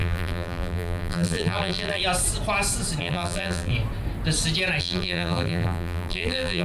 Freedom Square, Taiwan - Antinuclear Civic Forum
Antinuclear Civic Forum, Sony PCM D50 + Soundman OKM II